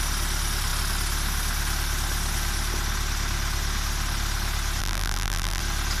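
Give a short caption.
MTZ 552E tractor's diesel engine running steadily, driving the POSCH HydroCombi 22 log splitter's hydraulic pump. A few sharp knocks from wood and splitter parts come through now and then.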